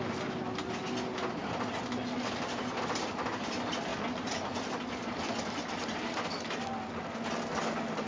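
Inside a bus driving along: a steady engine drone with a low hum, and frequent irregular rattles and clicks from the cabin.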